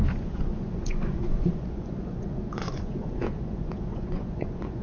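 A person biting into and chewing a fermented, semi-dried pepperoni snack stick in sheep casing: a bite at the start, then quiet chewing with small clicks and a short noisy sound about three seconds in.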